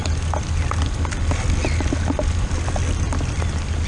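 Water lapping and slapping against a kayak hull, heard as scattered, irregular small knocks and splashes over a steady low wind rumble on the microphone.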